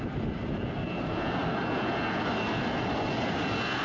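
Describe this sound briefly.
A Boeing 737 twin-jet airliner's engines at takeoff power as it lifts off and climbs out overhead: a loud jet roar and whine with a swirling, phasing sweep as it passes.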